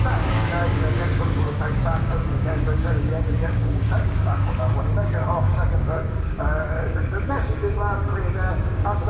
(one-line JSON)
{"title": "Silverstone Circuit, Towcester, UK - british motorcycle grand prix 2019 ... moto grand prix ... fp3 contd ...", "date": "2019-08-24 10:35:00", "description": "british motorcycle grand prix 2019 ... moto grand prix ... free practice four contd ... maggotts ... lavaliers clipped to bag ... background noise ...", "latitude": "52.07", "longitude": "-1.01", "altitude": "156", "timezone": "Europe/London"}